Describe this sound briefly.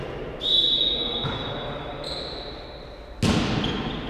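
Volleyball rally in a large, echoing sports hall.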